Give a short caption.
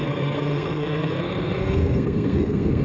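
Hexacopter's six electric motors and propellers whirring, heard up close from a camera mounted on the craft. The pitch drifts up and down as the throttle changes, over a steady rushing noise.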